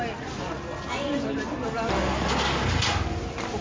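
Market stall ambience: women's voices talking, then a low rumble with a short, sharp hiss about three seconds in.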